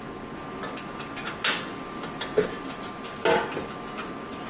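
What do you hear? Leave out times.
Scattered metallic clicks and clinks of an Allen key turning out the bottom-plate bolts of a MakerBot Replicator 2X 3D printer, with a few sharper knocks.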